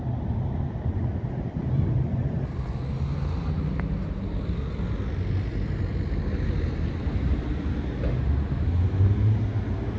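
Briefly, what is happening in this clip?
Road traffic on a city street.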